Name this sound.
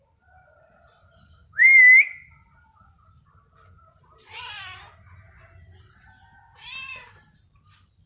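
whistle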